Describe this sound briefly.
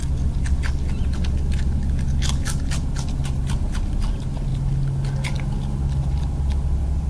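European badger crunching and chewing a prawn cracker: many sharp, irregular crunches, over a steady low hum.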